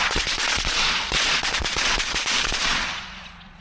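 A string of small firecrackers going off: a rapid, irregular crackle of sharp bangs that sound like bullet shots, lasting about three seconds before dying away.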